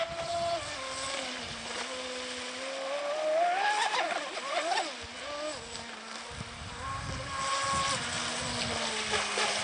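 High-pitched whine of a Cyberstorm RC speedboat's brushless electric motor on a Mamba Monster controller, 1550 kV, running at speed across the water. Its pitch rises about three and a half seconds in and falls back, then climbs again near the end as the throttle changes, over a low rush of spray and wind.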